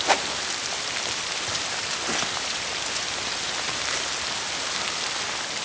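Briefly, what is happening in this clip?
Steady rain falling on a stone courtyard, with a few sharp clicks now and then.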